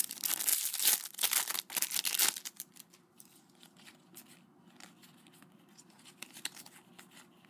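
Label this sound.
card packet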